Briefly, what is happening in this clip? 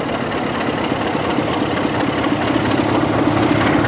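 Class 33 'Crompton' diesel locomotive's Sulzer eight-cylinder engine ticking over.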